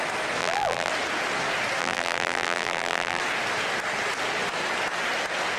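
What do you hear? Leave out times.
Audience applauding steadily.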